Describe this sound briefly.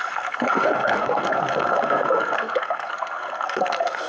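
Underwater sound of scuba divers breathing through their regulators.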